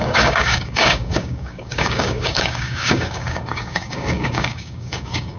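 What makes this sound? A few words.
banknotes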